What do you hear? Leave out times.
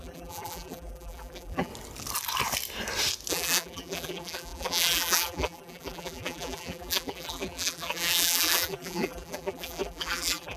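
A person chewing and crunching mouthfuls of Korean food close to the microphone, in quick repeated bites.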